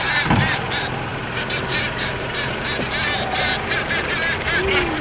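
A flock of seabirds calling over open water: many short, arched honking calls repeating and overlapping throughout.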